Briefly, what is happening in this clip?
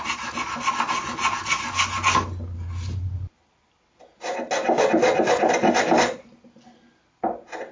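Hand filing and rubbing on a spalted maple block.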